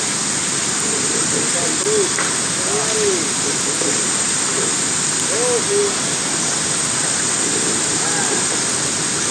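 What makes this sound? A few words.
hiss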